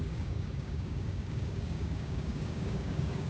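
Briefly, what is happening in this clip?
Freight cars of a manifest train rolling past close by: a steady low rumble of steel wheels on the rails.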